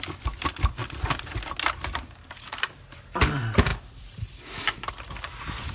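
Light plastic clicks and taps as the cyclone assembly and a small plastic part are unlatched and lifted off a Dyson DC40 upright vacuum, with one louder scraping clunk about three seconds in.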